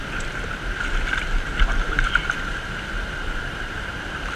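Steady rush of a shallow mountain river flowing over a stony bed, with a few faint clicks about one to two and a half seconds in.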